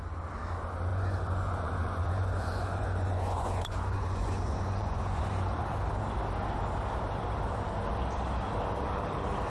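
Steady low rumble and hiss of outdoor background noise, with one sharp click about three and a half seconds in.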